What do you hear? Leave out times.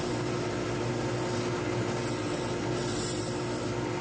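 Lathe motor running steadily with a hum, while a hand-held turning tool cuts a spinning poured-resin blank, a scraping hiss that comes and goes.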